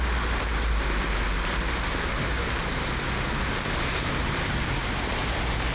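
Steady outdoor background noise: an even hiss over a low, wavering rumble.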